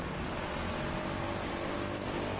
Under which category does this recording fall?
Soundscapes > Urban